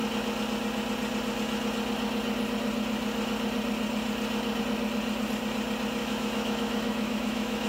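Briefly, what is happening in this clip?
A steady mechanical hum, even and unchanging, with a low tone and a fainter higher tone above it.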